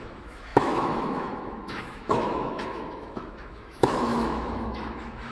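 Tennis balls struck by rackets in a rally: three sharp pops about a second and a half apart, each ringing out in the echo of a large metal-roofed indoor hall, with fainter ball bounces between them.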